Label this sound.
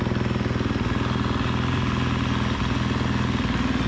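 dirt bike engine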